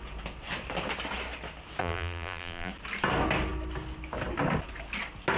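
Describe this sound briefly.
A partly filled plastic bottle being flipped and knocking down onto a glass tabletop: several sharp knocks at uneven intervals, with a fork clinking against a plate.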